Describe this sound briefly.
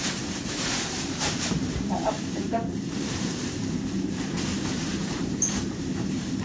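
Hospital staff handling a PPE bag and plastic sheeting: rustling with scattered clicks and knocks of equipment.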